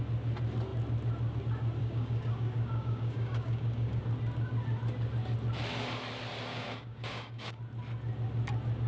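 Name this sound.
torque wrench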